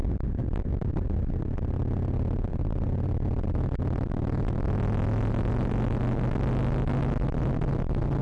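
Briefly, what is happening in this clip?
Loud, steady running of a Kawasaki Vulcan 1600 Nomad's V-twin engine while riding in traffic.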